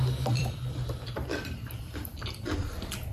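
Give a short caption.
Close-up eating sounds: chewing and biting as rice, pork curry and fried cauliflower pakoras are eaten by hand, with scattered small wet smacks and clicks.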